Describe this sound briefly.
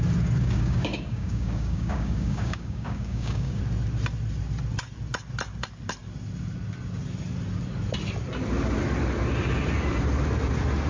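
A metal ladle scrapes and taps as fried rice is scooped into paper-lined foam takeaway boxes.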